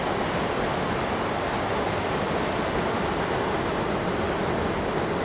General Rock, Lüdao Township - Waves
Waves, On the coast
Zoom H2n MS +XY